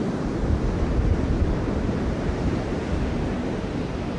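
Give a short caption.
Ocean surf: waves breaking and washing in.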